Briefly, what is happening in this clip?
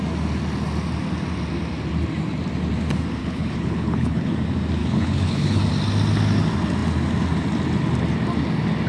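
Police motorcycle engine running at low speed as the bike weaves slowly through a slalom of traffic cones, a steady low hum that shifts in pitch. A few sharp clicks are heard now and then.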